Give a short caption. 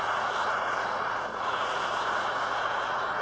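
Gas torch flame running with a steady hiss as it heats body lead on a steel panel.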